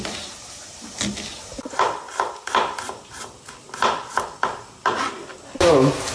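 A knife being struck and worked into a tin can's lid to open it without a can opener: a series of short, sharp taps, two or three a second, then a louder, longer sound near the end.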